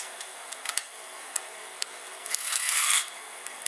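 A few light metallic clicks of tools being handled, then, about two seconds in, a cordless power driver spins briefly, rising in pitch, loosening a plug on the KTM RFS engine's crankcase.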